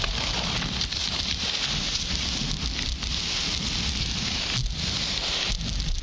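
Skis sliding and carving on groomed snow, a steady hiss from the skis on the snow that eases briefly twice near the end, over a low rumble of wind buffeting the camera's microphone.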